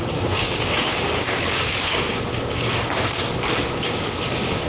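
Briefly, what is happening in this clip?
Sheets of paper rustling as they are handled and unfolded: a run of short, crackly rustles.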